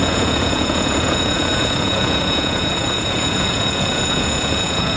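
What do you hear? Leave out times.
Diesel locomotive hauling passenger coaches past: engine running and wheels rolling on the rails as a steady noise, with a constant high-pitched tone over it.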